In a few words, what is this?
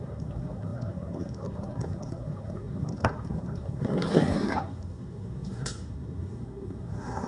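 water bubbler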